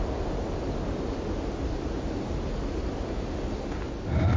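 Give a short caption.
Steady rushing wind-and-surf noise.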